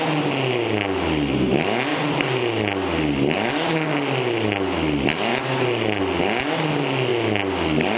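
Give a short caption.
Turbocharged Mazdaspeed Protege5 2.0 L four-cylinder revved through a custom straight-pipe exhaust with no back pressure. A few blips come first.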